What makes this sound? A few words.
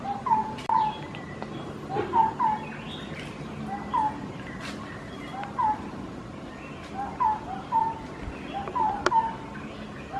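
bird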